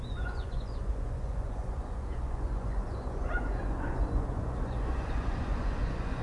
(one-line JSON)
{"title": "Gonville Avenue, Gonville, Whanganui, New Zealand - Garden birds and traffic", "date": "2020-04-23 12:30:00", "description": "The sounds of bird life, neighbours household life, and industrial traffic passing by an urban New Zealand garden that is close to a major industrial site access road. Sunny mild temperature day in late autumn that was 5 days before COVID-19 National alert level 4 drops to level 3. Under level 4 only essential businesses and essential travel outside your house were permitted. Whilst there has been a drop off in the number of vehicles using this particular road, it was slowly increasing as people return to workplaces or travelled during lunch breaks. Identifiable birds include Tui and Piwakawaka (NZ fantail). Traffic includes large stock trucks.", "latitude": "-39.95", "longitude": "175.04", "altitude": "10", "timezone": "Pacific/Auckland"}